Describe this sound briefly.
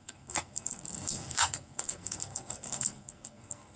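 Small plastic clicks and light clatter from lipstick tubes and caps being handled.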